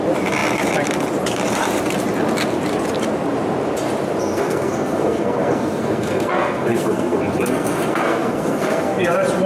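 Steady murmur of many people talking in the background, with a few light clicks and knocks scattered through it.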